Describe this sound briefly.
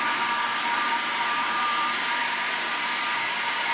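Hot-air heat gun running steadily, a blowing hiss with a steady high whine, as it warms a car's paint surface before sealant goes on.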